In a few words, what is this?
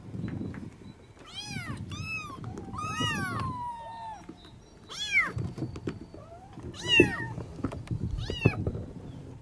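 kitten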